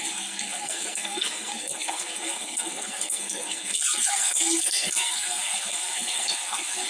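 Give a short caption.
Battered cauliflower and potato pakoras deep-frying in hot oil in a kadhai.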